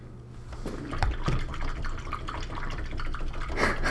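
A run of small clicks and taps from painting tools and a plastic miniature being handled on the desk, starting about a second in, with a louder rustle near the end.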